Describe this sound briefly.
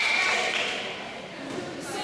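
Netball game in a large hall: players' voices shouting and calling, with occasional thuds of the ball.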